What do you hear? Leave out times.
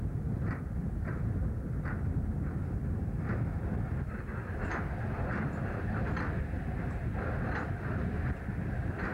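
Hi-rail truck running along railway track.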